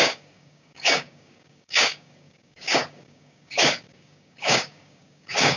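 A karateka's sharp exhalations, one with each punch of a repeated drill: about seven short breathy bursts, evenly spaced, a little under a second apart.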